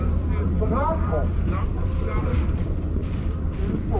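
Untranscribed voices talking nearby over a steady low hum.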